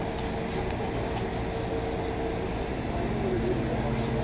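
Fire truck engine running steadily, a constant drone with several fixed pitches.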